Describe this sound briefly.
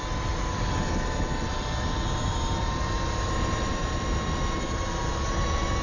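Sur-Ron Light Bee electric dirt bike with an aftermarket eBMX motor under way at speed.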